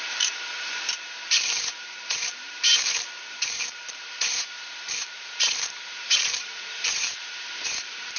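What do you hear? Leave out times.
Electric arc welder crackling and hissing in many short bursts.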